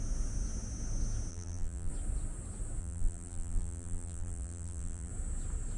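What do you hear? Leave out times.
A steady, shrill chorus of insects droning high over a low rumble.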